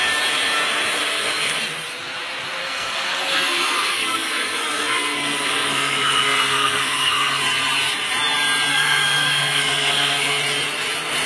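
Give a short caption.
Angle grinder cutting through a floor tile: a steady motor hum under loud, gritty cutting noise.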